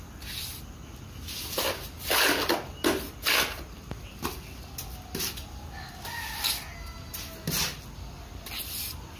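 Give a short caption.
Steel plastering trowel scraping and tapping as cement mortar is pressed onto and smoothed along the edge of a concrete-block wall, giving scattered sharp clicks.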